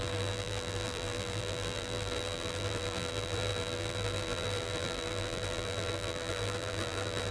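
Steady electrical hum with hiss, several steady tones held over it without change; it cuts in suddenly from silence at the start.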